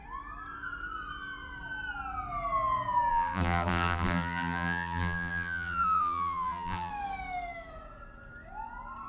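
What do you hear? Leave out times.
Two police sirens wail over each other, rising and falling.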